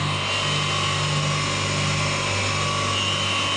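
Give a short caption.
The three spindle motors of a semi-automatic glass edging and beveling machine run steadily with their diamond wheels.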